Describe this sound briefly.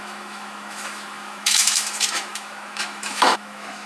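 Light clicks and taps of hands laying thin raw sweet potato slices on a parchment-lined baking tray and handling a metal tray, with a few sharper knocks.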